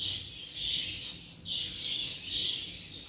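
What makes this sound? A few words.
chirping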